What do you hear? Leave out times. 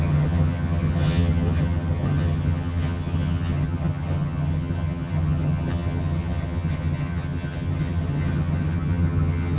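Union Pacific office car special passing close by: a loud, steady rumble of passenger-car wheels on the rails.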